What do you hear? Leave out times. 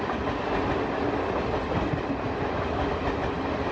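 WAP-4 electric locomotive and its Garib Rath Express coaches passing at speed. A rumble swells as the locomotive nears.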